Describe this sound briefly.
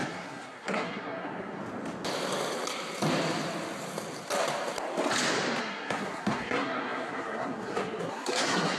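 Skateboard wheels rolling on a hard floor. The deck pops and lands in sharp clacks, a dozen or so over the stretch, as tricks are done.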